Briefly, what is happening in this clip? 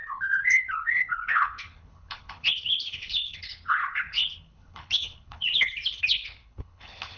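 White-rumped shama singing in repeated bursts of varied whistled phrases and fast chattering notes, with short pauses between the phrases. The bird runs through its repertoire of mimicked 'isian' phrases.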